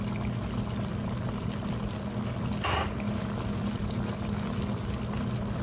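Pot of beef rezala simmering on a gas burner with a faint, steady hiss over a low steady hum, and one sharp knock about two and a half seconds in.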